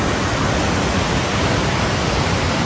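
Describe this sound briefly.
Rushing white water of the Düden River and Waterfall, a steady, even rush.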